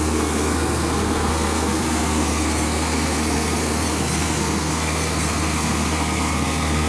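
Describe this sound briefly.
Kuldeep 932 combine harvester working through a paddy crop, its diesel engine and threshing machinery running with a steady heavy drone.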